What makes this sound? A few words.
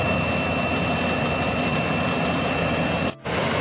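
combine harvester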